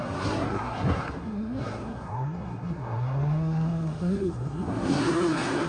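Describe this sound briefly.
A drift car's engine revving up and down as the driver works the throttle through a slide.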